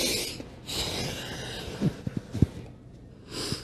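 A man breathing hard and forcefully through his mouth, three long breaths, while straining to hold a plank on an exercise ball. A few brief low knocks come in the middle.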